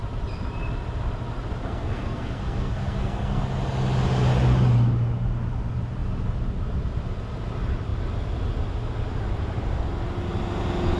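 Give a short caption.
Scooter engine running steadily under way.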